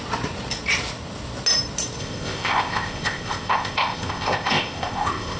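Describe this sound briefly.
Steel transfer-case internals clinking and knocking as the shaft and clutch drum assembly of a Porsche 958 Cayenne transfer case is handled and worked out of its aluminium housing. Scattered small clicks throughout.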